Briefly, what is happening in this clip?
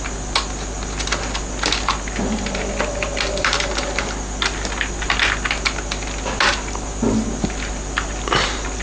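Computer keyboard typing.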